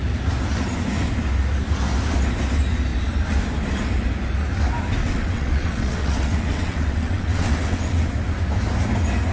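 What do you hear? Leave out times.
Norfolk Southern freight train rolling past, a loud, steady rumble of its cars on the rails that keeps up without a break.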